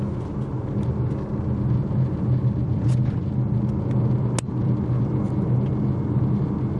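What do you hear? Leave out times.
Steady road and engine rumble heard inside a moving car's cabin, with a few faint clicks.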